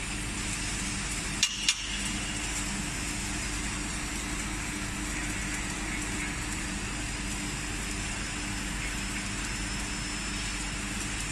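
Pole seam-welding machine running with a steady hum, and two sharp metallic knocks about one and a half seconds in.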